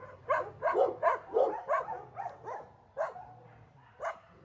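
Dogs in shelter kennels barking: quick barks about three a second for the first two seconds, then a few spaced-out barks.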